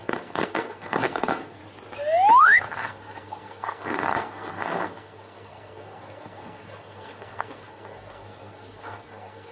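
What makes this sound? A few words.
balloon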